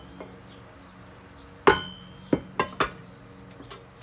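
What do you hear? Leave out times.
A steady motor hum under a string of sharp metallic clanks and knocks from a stand mixer's flat beater and stainless steel bowl as the bread dough is worked and scraped out.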